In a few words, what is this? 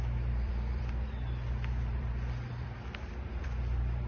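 rumble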